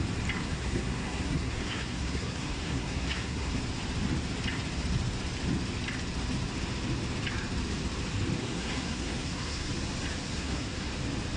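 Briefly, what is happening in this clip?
Automatic zipper-pouch form-fill-seal packing machine running: a steady mechanical din with a low rumble.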